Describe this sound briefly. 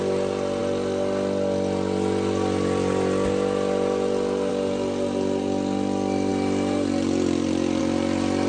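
Honda Commercial walk-behind petrol lawn mower running steadily while cutting grass.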